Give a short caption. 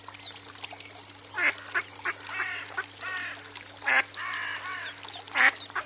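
Mallard hen and her newborn ducklings calling.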